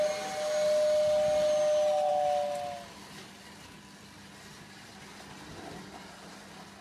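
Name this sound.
toy train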